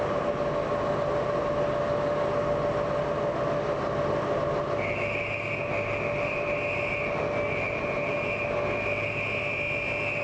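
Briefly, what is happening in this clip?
CNC vertical milling machine running a program, its spindle giving a steady whine while an end mill cuts a white plastic bar. A higher scraping cutting sound comes and goes in three stretches as the cutter engages the plastic.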